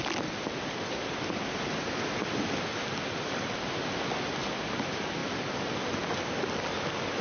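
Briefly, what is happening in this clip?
Typhoon wind and driving rain.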